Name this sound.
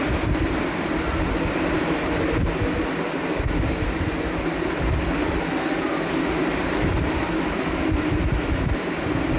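rumble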